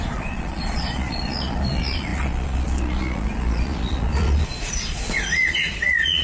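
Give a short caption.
Birds chirping in short, quick, rising-and-falling calls, in two bouts.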